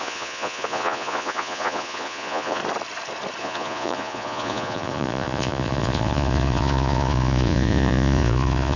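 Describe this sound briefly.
Trail motorcycle ridden along a bumpy dirt track, its engine revving up and down.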